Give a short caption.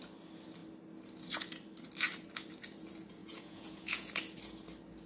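Aluminium foil wrapper being peeled off a chocolate egg, crinkling in short irregular crackles, over a faint steady low hum.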